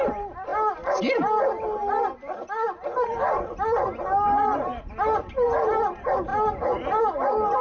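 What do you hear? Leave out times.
A pack of hounds baying and howling up a tree at a treed mountain lion, many voices overlapping in one loud, unbroken chorus.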